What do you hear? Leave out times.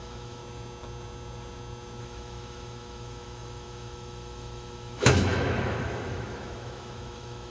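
Golf club striking balls off an artificial-turf hitting mat.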